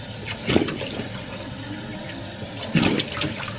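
Water running into a washbasin as a face is rinsed with cupped hands, with two louder splashes, about half a second in and again near the end.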